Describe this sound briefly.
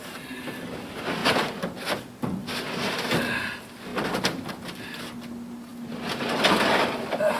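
Cement blocks scraping and knocking against a pickup truck bed as they are slid out for unloading.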